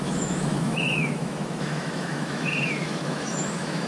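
Wild birds singing: a short down-slurred note repeated three times, about a second and a half apart, with a couple of brief higher chirps in between. Under them runs a steady low hum of distant road traffic.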